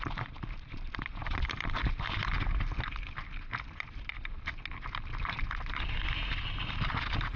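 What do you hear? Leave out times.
Mountain bike riding fast over a rough, rocky dirt trail: a constant clatter of sharp knocks and rattles from the bike jolting over bumps, with tyre noise on dirt and wind rush, heard from a camera mounted on the handlebars.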